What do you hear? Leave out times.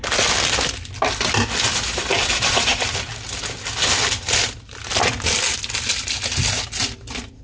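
Rustling and crinkling as a bunch of fresh coriander (cilantro) is handled, in two long spells.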